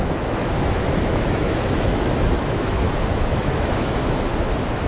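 Steady rush of ocean surf breaking on a sand beach, with wind buffeting the microphone.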